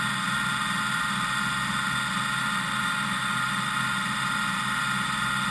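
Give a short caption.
Fadal VMC5020A vertical machining center running its spindle with flood coolant spraying, the tool turning in air without cutting.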